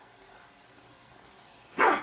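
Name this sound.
dog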